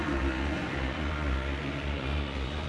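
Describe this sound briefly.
Grumman OV-1 Mohawk's twin Lycoming T53 turboprop engines and propellers droning steadily as the aircraft flies past, a low rumble with a propeller hum over it.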